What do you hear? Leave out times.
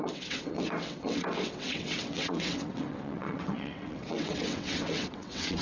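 Stone roller on a Kerala grinding stone (ammikkallu) crushing green chillies and garlic and grinding a coconut-spice paste. Rough stone-on-stone grating in repeated back-and-forth strokes.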